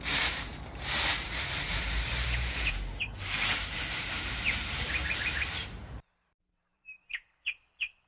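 Small bird chirping in short repeated calls, at first under a loud steady rushing noise like wind on the microphone. The rushing noise cuts off suddenly about five and a half seconds in, leaving the chirps clear.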